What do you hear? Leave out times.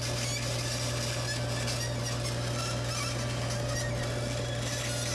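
Fiber laser engraving steel: a high fizzing hiss from the beam on the metal that swells and fades as the beam moves, over a steady low hum from the machine.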